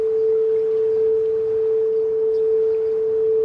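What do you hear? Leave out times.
Frosted quartz crystal singing bowl being rimmed with a wand, holding one steady pure tone with a slight slow waver in loudness.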